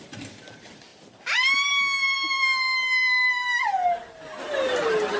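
A loud, high-pitched cry swoops up about a second in and is held on one note for about two and a half seconds. It then breaks into a lower tone that slides steadily down in pitch to the end.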